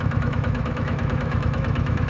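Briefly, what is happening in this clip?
Kubota RT110 walking tractor's single-cylinder diesel engine running steadily with a fast, even chugging beat.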